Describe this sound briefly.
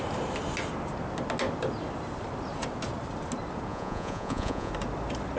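The plastic hose-inlet cover on the back of a Frigidaire front-load washer is being pried off with a flathead screwdriver, its clips popping loose.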